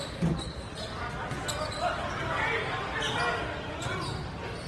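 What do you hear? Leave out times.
A basketball bouncing on a hardwood gym floor during play, under steady indistinct crowd chatter from the bleachers.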